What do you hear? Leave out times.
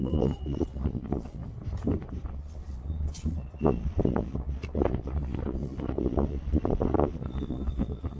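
Footsteps on the wooden boards of a timber footbridge, with wind rumbling on the microphone.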